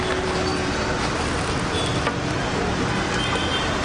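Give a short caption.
Steady roadside traffic noise.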